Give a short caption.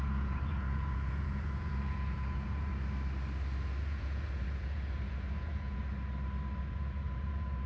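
Steady low engine rumble with a thin steady whine above it, slowly growing quieter.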